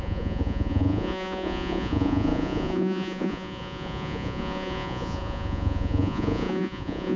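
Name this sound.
dirt bike engine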